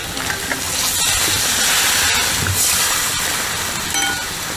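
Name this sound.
frying food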